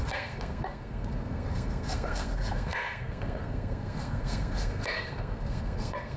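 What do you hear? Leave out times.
A chef's knife cutting the hard rind off a butternut squash: scraping strokes through the skin.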